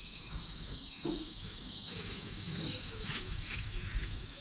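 Insects droning: one steady, unbroken high-pitched tone.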